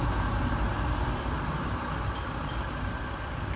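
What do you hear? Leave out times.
Class 185 diesel multiple unit moving away down the line.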